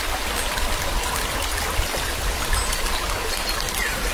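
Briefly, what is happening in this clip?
A steady outdoor ambience like trickling water, with scattered small ticks and a few short bird chirps.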